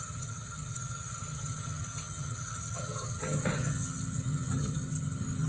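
Onion, garlic-ginger paste and spice masala frying gently in mustard oil in an aluminium pressure cooker, a soft steady sizzle. A couple of faint knocks come about three and a half seconds in, and a low hum grows louder toward the end.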